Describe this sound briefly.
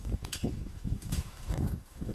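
Microphone handling noise: irregular low thumps and rubbing as the camera is held against clothing and moved about. Scattered light clicks come from the chain-link gate's padlock being handled.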